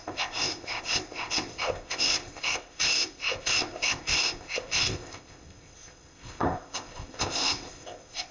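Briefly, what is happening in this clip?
Harbor Freight No. 33 bench plane cutting end grain in quick, short strokes, each pass a rough scraping rasp of the blade through the wood fibres.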